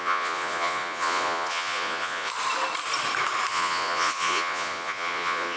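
Table tennis ball clicking off sandpaper bats and the table in a rally, mixed with the scattered clicks of balls at other tables, over steady background hall noise.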